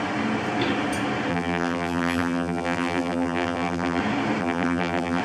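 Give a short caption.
Electric kettle heating water, a steady rumbling hiss.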